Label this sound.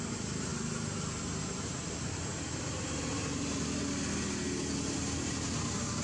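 engine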